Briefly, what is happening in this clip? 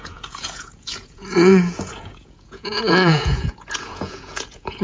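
A person biting into and chewing a warmed beef-and-pork meatball, with small wet mouth clicks, broken by three short murmured voice sounds.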